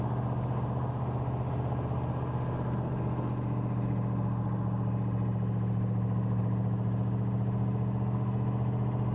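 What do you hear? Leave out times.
1966 Corvette's 427 cubic-inch big-block V8 with side pipes, heard from inside the car while driving.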